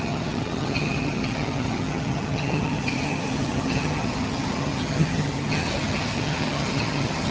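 Steady background noise with a low, even hum, broken by a few short high-pitched chirps or squeaks and one brief knock.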